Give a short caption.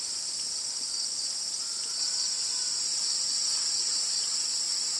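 Steady, high-pitched chorus of insects.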